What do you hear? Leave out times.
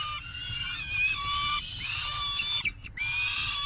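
Young peregrine falcons begging for food.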